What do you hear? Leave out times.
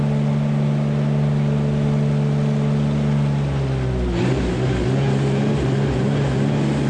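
Wheel loader's diesel engine working, its engine speed shifting several times as it drives with a load of manure.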